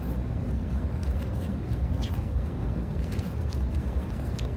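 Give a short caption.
Light, irregular clicks and rustles of cats batting at and handling a toy, over a steady low hum.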